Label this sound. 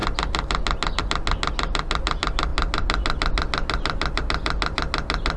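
fuel pump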